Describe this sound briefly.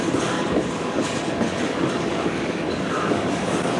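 Freight train's tank cars and boxcars rolling past close by: a steady rumble of steel wheels on the rails, with rhythmic clicking as wheels cross rail joints.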